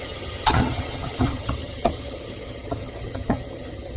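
Spatula stirring and scraping thick zucchini puree in a kitchen machine's stainless steel bowl: a few soft scrapes and light knocks, irregularly spaced, over a faint steady hum.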